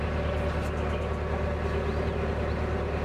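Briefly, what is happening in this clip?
Narrowboat's diesel engine running steadily under way, a low even drone with a fine regular pulse.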